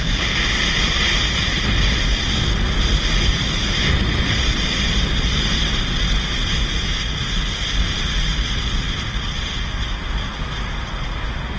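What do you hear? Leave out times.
Motorcycle riding at freeway speed, heard from a helmet-mounted camera: steady wind rush on the microphone over the engine and road noise.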